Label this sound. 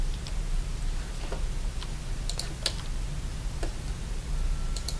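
computer mouse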